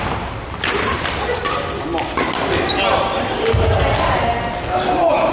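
Badminton rally: rackets strike the shuttlecock several times with sharp cracks, and shoes squeak on the wooden court floor, with voices in the background.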